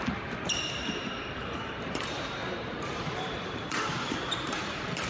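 Badminton rally: sharp racket hits on a shuttlecock, three strong ones spread across a few seconds, with a brief squeak of sports shoes on the wooden court floor at the first hit.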